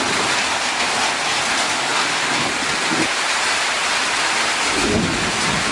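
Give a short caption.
Steady heavy rain, an even hiss of many drops.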